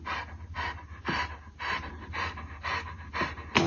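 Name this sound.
dog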